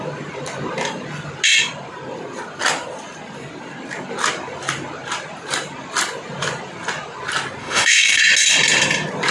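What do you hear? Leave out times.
Slate pencils dropped into an empty iron kadai, clicking and clattering on the metal.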